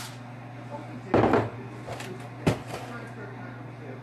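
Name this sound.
pouring cereal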